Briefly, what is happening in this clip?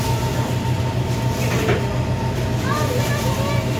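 Steady low machine hum inside a busy shop, with a few faint steady whining tones above it and the faint chatter of shoppers over it.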